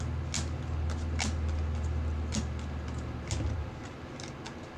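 Baseball trading cards being handled and flipped through by hand: four sharp card snaps about a second apart, with fainter ticks between, over a low hum that stops a little before the end.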